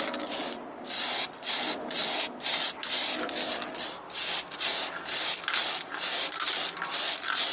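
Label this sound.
spray paint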